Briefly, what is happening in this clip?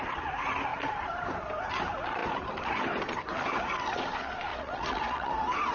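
RC4WD Gelande II FJ40 scale crawler's electric motor and gearbox whining as it crawls over rocks.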